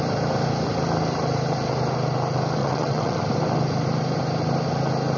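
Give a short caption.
Motorcycle engine running steadily as the bike rides along at an even pace, with road and wind noise mixed in.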